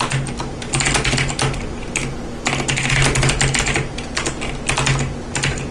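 Typing on a computer keyboard: a fast, uneven run of soft keystrokes.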